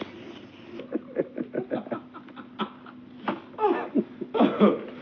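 A man laughing: a run of short, quick bursts, then louder, longer laughs near the end.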